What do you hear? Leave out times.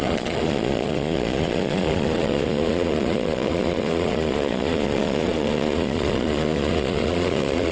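Go-kart engine running under way, heard from on board the kart. Its pitch rises and falls as the kart speeds up and slows.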